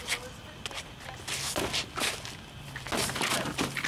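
Several sharp knocks and thuds at irregular intervals, the loudest about two and three seconds in.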